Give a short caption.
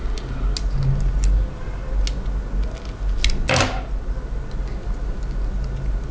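Fratelli Facchinetti half euro cylinder lock being taken apart by hand: scattered small metallic clicks, clinks and rattles of its parts, with a few louder clacks spread through.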